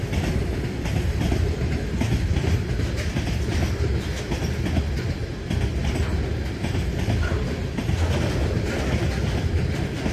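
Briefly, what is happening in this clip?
Freight train of pressurised tank wagons passing close.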